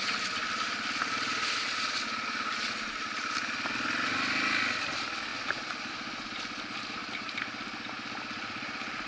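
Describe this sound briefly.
Yamaha TW200 trail bike's single-cylinder four-stroke engine running at low speed on a gravel forest road, with gravel crunching and clicking under the tyres.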